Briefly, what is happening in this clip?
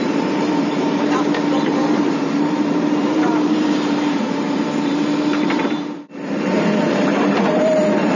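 JCB 3DX backhoe loader's diesel engine running steadily under hydraulic load while digging, its drone wavering a little in pitch.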